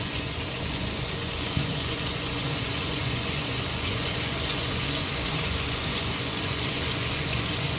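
Chicken strips sizzling in hot butter in a frying pan, a steady, even hiss as more strips are laid in.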